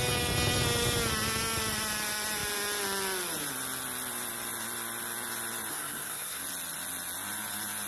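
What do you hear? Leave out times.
Small Cox model glow engine turning a two-blade propeller, idling steadily under 5000 rpm.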